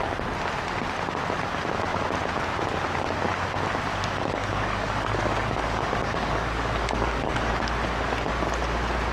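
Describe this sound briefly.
Rainwater falling in scattered drops onto leaves and the ground: many short, sharp drops over a steady hiss.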